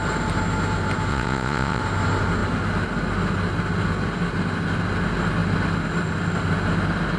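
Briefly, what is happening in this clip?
Steady engine drone with a low, even hum and a few faint steady whining tones above it, unchanging throughout.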